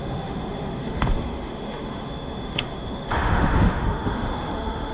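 Crickets chirping steadily in a high continuous trill. A sharp click comes a little under three seconds in, followed by a brief noisy rush.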